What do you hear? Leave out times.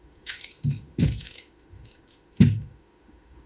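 Close handling noises.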